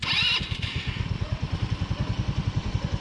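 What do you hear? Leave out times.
Small ATV engine running with a steady low pulsing throb.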